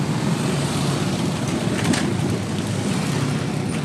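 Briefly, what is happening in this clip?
A line of touring motorcycles riding slowly past one after another, their engines running in a steady low drone that swells as bikes come close; a car passes among them.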